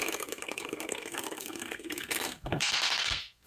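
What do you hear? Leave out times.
LEGO bricks and Technic parts being handled and assembled: sharp plastic clicks and snaps as pieces are pressed together, with stretches of quicker rattling clatter from the parts and chain links.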